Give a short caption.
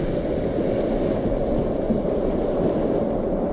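Whitewater rapids rushing and churning around a kayak running through them.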